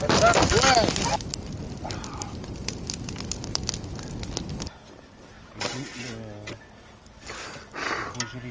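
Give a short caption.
Fire of burning painted canvases crackling and popping densely.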